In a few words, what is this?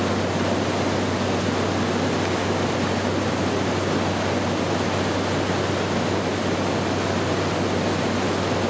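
waterfall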